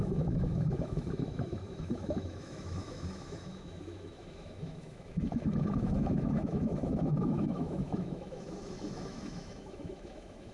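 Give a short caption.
Scuba diver breathing through a regulator underwater: a short faint hiss on each inhale.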